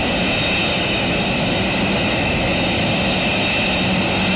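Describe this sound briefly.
Boeing 747-8F freighter's four GE GEnx-2B turbofans running at taxi power: a loud, steady jet whine of several high tones over a low rumble.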